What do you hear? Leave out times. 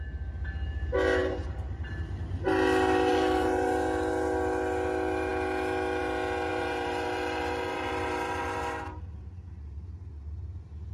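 Multi-note air horn of a BNSF diesel locomotive sounding for a level crossing: a short blast, a shorter one.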